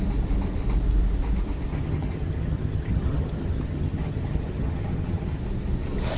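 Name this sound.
coloured pencil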